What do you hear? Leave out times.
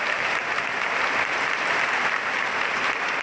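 Audience applauding steadily, many hands clapping together, welcoming a soloist onto the stage.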